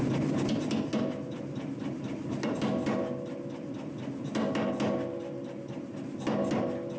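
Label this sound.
power hammer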